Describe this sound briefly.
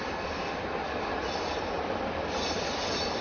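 Freight train of loaded double-deck car-carrier wagons rolling past, wheels rumbling on the track, growing slightly louder.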